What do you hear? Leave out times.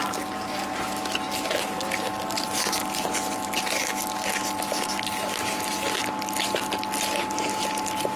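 Rottweiler gnawing a raw deer bone.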